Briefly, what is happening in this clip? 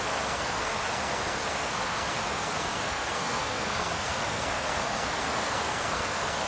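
Shallow creek water running steadily over a rocky riffle, an even rushing without change.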